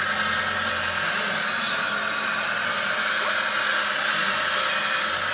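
Radio-controlled scale construction models at work, chiefly a model wheel loader: a steady whine of several tones from their electric drive motors and gearing.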